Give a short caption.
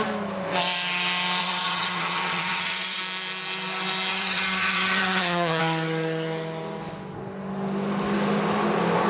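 Hill-climb race car engine at high revs.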